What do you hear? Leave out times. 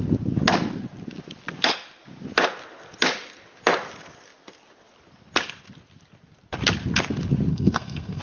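A bushcraft knife chopping into small dead branches.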